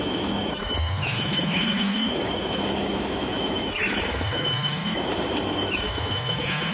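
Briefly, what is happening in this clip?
Rainforest insect chorus.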